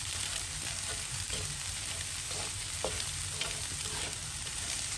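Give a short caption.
Chopped cauliflower, carrots and egg sizzling in a nonstick wok, stirred continuously with a plastic slotted spatula that makes frequent short scrapes and taps against the pan.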